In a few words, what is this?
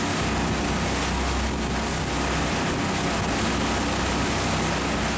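boat engine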